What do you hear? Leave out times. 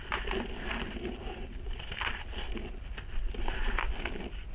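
Hands crumbling a block of gritty soil and rubbing loose soil and small pebbles in water: irregular gritty crunching and crackling, with a few sharper crunches.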